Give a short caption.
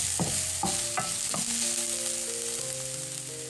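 Vegetables sizzling in hot oil in a stainless steel wok, with a steady hiss. A spatula stirs them and clicks against the pan.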